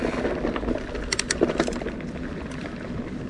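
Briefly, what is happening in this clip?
Mountain bike riding over a trail: tyres rolling and crackling over dirt and rock.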